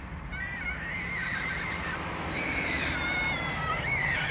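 Australian magpie warbling: high, wavering notes that glide up and down, several at once, over a low steady rumble.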